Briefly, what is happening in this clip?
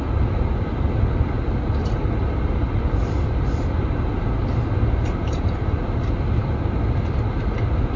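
Steady low rumble of a car idling, heard from inside its cabin, with a few faint small clicks.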